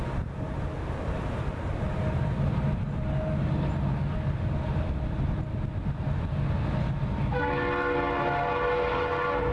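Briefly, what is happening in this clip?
Approaching CSX freight train led by an SD60I diesel locomotive: a low rumble builds.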